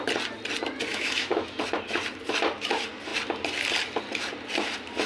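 Metal spoon stirring and scraping a gritty powder mix of baking soda and citric acid in a plastic bowl, with many irregular clicks and scrapes.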